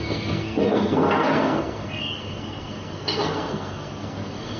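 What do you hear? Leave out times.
Metal gas-stove burner parts, the flame-spreader ring and burner cap, being fitted back onto the burner base: scraping clinks and knocks of metal on metal.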